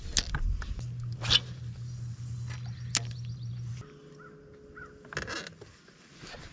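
Crows cawing a few times outdoors over a steady low hum that stops about three and a half seconds in and gives way to a briefer, higher hum.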